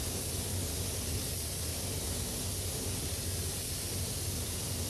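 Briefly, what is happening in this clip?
Gravity-feed paint spray gun hissing with compressed air as a coat of sealer primer goes on, over a low steady hum.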